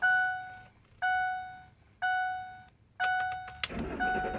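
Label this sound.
pickup truck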